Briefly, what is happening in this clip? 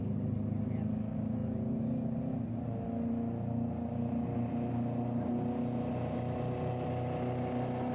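TQ midget race car engines running at speed on a paved oval, a steady engine note whose pitch rises as a car accelerates along the straight.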